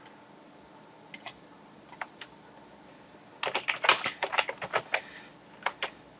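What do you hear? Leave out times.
Computer keyboard typing: a few scattered key clicks.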